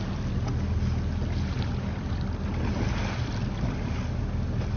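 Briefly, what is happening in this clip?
Motorboat engine running at a steady low hum, heard aboard, with wind buffeting the microphone.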